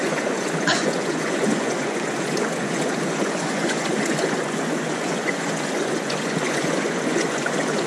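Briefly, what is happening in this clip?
Steady rush of a river's flowing water.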